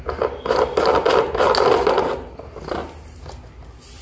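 Plastic clicks and scraping as a garment steamer's removable water tank and its screw cap are handled and the tank is lifted out of the base. The noise is busiest in the first half and dies down to faint handling after about two and a half seconds.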